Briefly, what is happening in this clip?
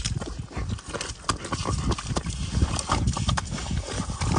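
Belgian Malinois digging and pawing in wet mud: irregular wet slaps, scrapes and knocks of paws and muzzle in the mud, over a steady low rumble.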